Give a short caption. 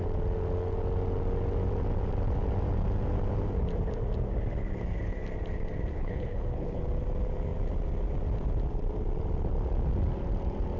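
Racing engine running hard at high revs, its pitch rising and falling as it accelerates and slows through the corners.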